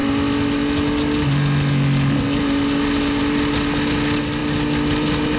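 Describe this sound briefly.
Yamaha MT-09's inline-three engine running as the bike is ridden.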